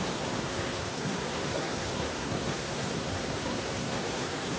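Steady rush of water pouring down a narrow waterfall over rocks.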